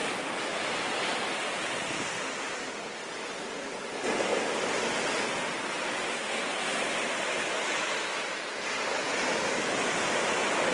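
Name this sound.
ocean waves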